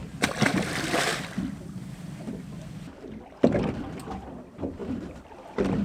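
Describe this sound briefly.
Boat noise on open water: water sloshing against the hull.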